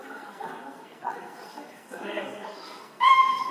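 A dog giving one loud, high-pitched yelp near the end, over voices talking in a large indoor arena.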